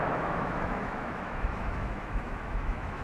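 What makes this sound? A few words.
jet engine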